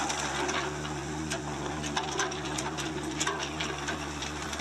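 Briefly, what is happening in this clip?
A Bobcat E26 mini excavator's 24.8 HP Kubota diesel runs steadily as the machine tracks and swings. Many sharp clicks and crunches from the tracks on the dirt and gravel are heard over the engine.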